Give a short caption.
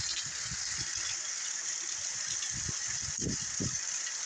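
Heavy rain pouring steadily.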